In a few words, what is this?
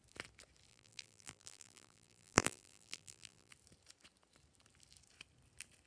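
plastic wrapper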